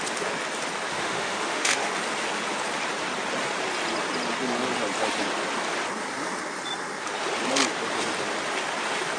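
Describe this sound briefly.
Steady rushing of a shallow river, with a few sharp clicks scattered through it.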